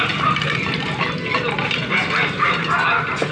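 Puppies making short, high whines and squeaks, several each second, over a steady low hum.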